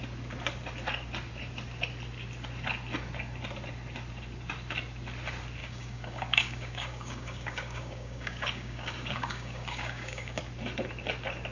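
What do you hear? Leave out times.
Close-miked chewing of sauce-coated boiled seafood, with many small wet clicks from the mouth and from fingers pulling the meat apart and dipping it in sauce. A low steady hum runs underneath.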